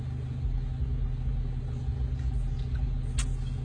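A motor vehicle's engine idling: a steady low rumble, with one brief click about three and a half seconds in.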